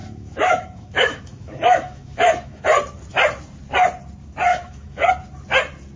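A dog barking over and over in a steady rhythm, a little under two barks a second.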